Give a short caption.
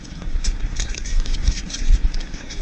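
Clump of farmed oysters grown on a rope being handled and pulled apart by gloved hands.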